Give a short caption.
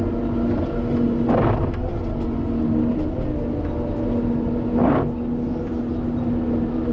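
Caterpillar 930M wheel loader's diesel engine running steadily under load while pushing snow.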